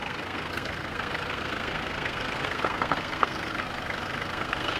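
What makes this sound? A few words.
4x4 vehicle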